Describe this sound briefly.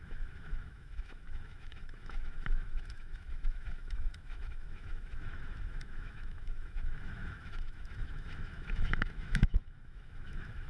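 Bicycle rolling fast over a rough, rocky track, tyres and frame rattling, with wind buffeting the handlebar-mounted microphone.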